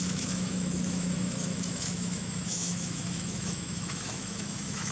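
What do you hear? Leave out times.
Outdoor ambience.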